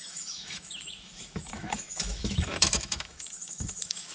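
Birds chirping in the background, with scattered clicks and a few dull thumps of gear being handled in a fishing boat.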